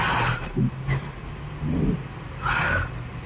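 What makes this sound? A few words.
breathing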